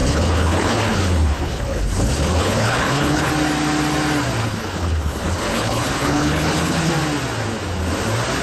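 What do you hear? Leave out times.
Triumph Spitfire Mk3's four-cylinder engine running, revved up and down again and again.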